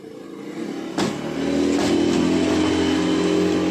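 A motor vehicle's engine hum, growing louder over the first second and a half and then holding steady, with a couple of light knocks.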